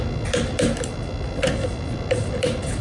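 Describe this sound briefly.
Irregular small clicks and taps of a screwdriver turning screws in the plastic housing of a Dyson V8 stick vacuum, with the parts handled between them.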